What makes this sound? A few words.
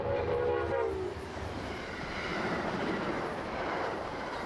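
passenger train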